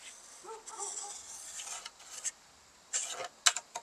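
Pencil scratching across a hollow wooden door's surface as it is swung around on a wooden trammel strip pivoting on a screw, drawing a semicircle. Faint at first, with a few short, louder scratchy strokes from about three seconds in.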